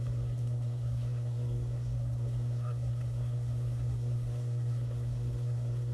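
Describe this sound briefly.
Water at a rolling boil in a cooking pot, bubbling steadily, over a steady low hum that is the loudest thing heard.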